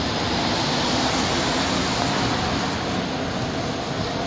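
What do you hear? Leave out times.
Single-deck bus moving along a wet street: a steady noise of engine and tyres, with a thin whine that slowly rises in pitch.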